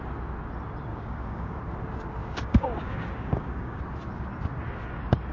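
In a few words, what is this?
football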